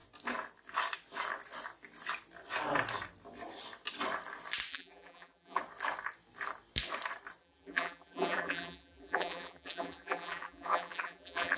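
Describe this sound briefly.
Metal spatula stirring and scraping peanuts and urad dal frying in a little oil in a frying pan.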